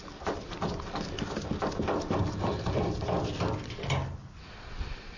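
A screwdriver backing a Phillips screw out of a microwave's sheet-metal housing: a run of small, irregular metal clicks and taps, with a sharper click near the end.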